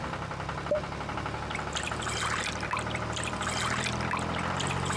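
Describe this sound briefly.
Small motor of a miniature tomato press running with a steady hum.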